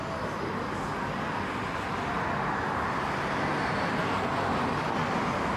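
Steady hum of city traffic with a car driving along the street, swelling to its loudest midway and then easing as it passes.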